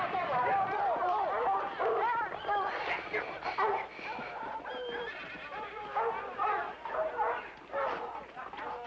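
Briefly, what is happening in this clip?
Horses neighing and hooves clattering amid several men shouting over one another.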